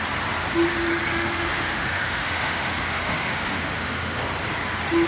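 Several 1/10-scale electric RC buggies with 17.5-turn brushless motors racing around a dirt track, a steady mix of motor whine and tyre noise. A steady held tone comes in about a second in and again near the end.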